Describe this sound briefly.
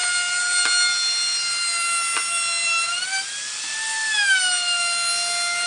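An 1850 W electric wood router is switched on and runs with a high, steady whine, its pitch sagging and recovering as the bit cuts the wood. It is switched off and winds down with a falling whine.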